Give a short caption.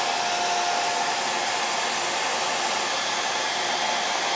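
Handheld blow dryer running steadily, a constant hiss with a steady whine, drying freshly brushed crackle medium so that the crackle forms.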